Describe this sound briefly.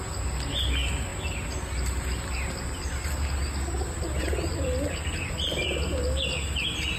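Wild birds chirping and calling over a steady high-pitched insect drone and low outdoor background noise.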